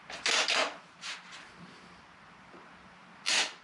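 Bolt-action precision rifle worked in dry fire: sharp metallic clacks of the bolt being cycled and the trigger snapping on an empty chamber. A close pair comes about half a second in, two faint clicks follow, and one more sharp clack comes near the end.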